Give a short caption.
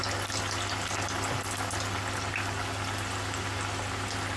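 Vegetable pakoras in gram-flour (besan) batter deep-frying in hot oil in a karahi: a steady sizzle full of small crackling pops.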